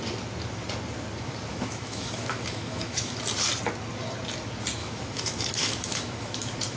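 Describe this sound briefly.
Eating sounds: scattered small clicks and crackles of chewing and of hands tearing roast chicken.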